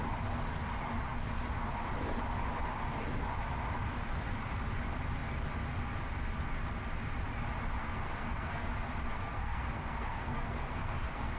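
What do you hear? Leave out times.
High Speed Train (InterCity 125) running along the line: a steady loud rumble with a droning engine note, and a few sharp clicks from the wheels over rail joints or pointwork.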